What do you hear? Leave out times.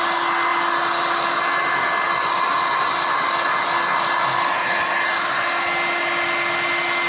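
Handheld heat gun blowing steadily over wet resin to pop surface bubbles, a rushing fan with a steady hum and a higher whine.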